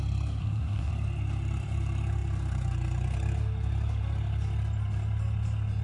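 John Deere 5045D tractor's three-cylinder diesel engine running steadily under load while pulling a cultivator, a continuous deep rumble.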